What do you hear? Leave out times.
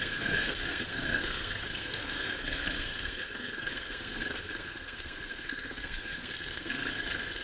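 Suzuki DR350 dirt bike's single-cylinder four-stroke engine running and revving up and down with the throttle while being ridden along a muddy trail.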